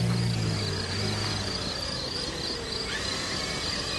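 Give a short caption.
Engine and propeller of a radio-controlled model Piper plane passing low on its landing approach, the tone falling as it goes by.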